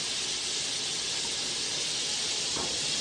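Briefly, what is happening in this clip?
Scattered clinks and knocks of a pan and cooking utensils.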